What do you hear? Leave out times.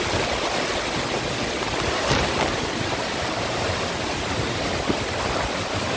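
Heavy hurricane rain pouring steadily, with wind blowing through it.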